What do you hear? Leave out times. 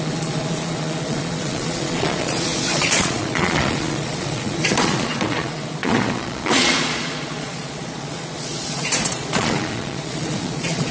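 Steady low hum of a paper core (tube) making machine running, with a dozen or so irregular hollow knocks and clatters of cardboard tubes being handled.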